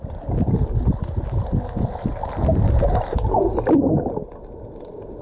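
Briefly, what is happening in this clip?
Muffled water sloshing and gurgling of a snorkeler swimming at and just below the surface, heard through a waterproof camera housing in the water. It comes in several louder surges.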